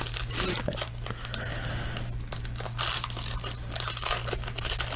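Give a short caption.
A foil trading-card pack being torn open by hand, its wrapper crinkling and ripping in a faint, continuous run of crackles.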